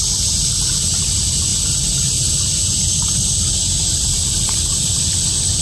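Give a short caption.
Steady outdoor ambience: a constant high-pitched insect drone, likely crickets, over a low rumble, with no change through the stretch.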